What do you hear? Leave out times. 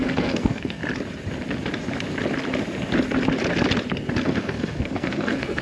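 A 2021 Rocky Mountain Altitude mountain bike riding fast down a dirt trail: steady tyre noise on the dirt, many small knocks and rattles from the bike over bumps, and wind on the microphone, swelling and easing with the terrain.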